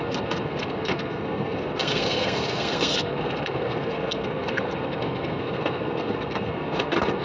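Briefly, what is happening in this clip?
Kitchen sounds at a stove where oil is heating in an iron kadai: a steady hiss under scattered sharp clicks and ticks, bunched in a few clusters.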